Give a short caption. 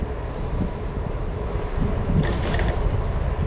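Steady rumble of a bicycle ride: wind on the microphone and tyres rolling on the path, with a few short rattles.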